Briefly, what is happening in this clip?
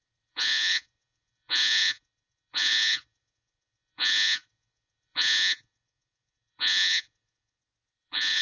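Barn owl giving a long series of rasping hiss calls.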